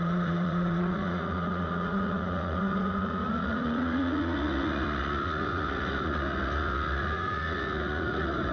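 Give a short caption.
Modlite dirt-track race car's engine heard from inside the cockpit, running at moderate revs, its pitch rising and falling gently several times over a low rumble.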